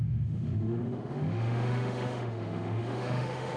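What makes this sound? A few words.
truck engine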